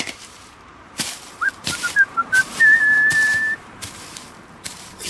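A short whistled tune: a quick rising note, a few short notes, then one long held note lasting about a second. A few sharp clicks fall around it.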